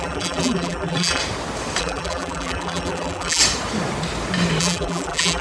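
Hand tools clinking and knocking against stone and concrete: three sharp knocks about two seconds apart, with softer ones between.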